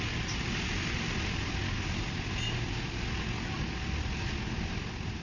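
Steady low rumble of outdoor background noise with a few faint ticks, fading out at the very end.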